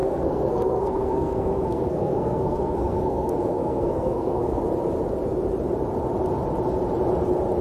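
Steady, low-pitched snowstorm wind blowing without letup.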